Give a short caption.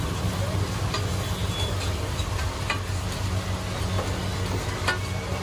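Burgers sizzling as they fry on a large flat iron griddle.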